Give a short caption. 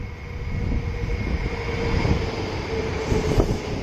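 Narrow-gauge Kintetsu Minami-Osaka line electric train moving through the station.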